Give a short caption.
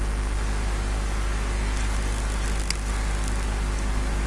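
A steady low electrical hum with hiss.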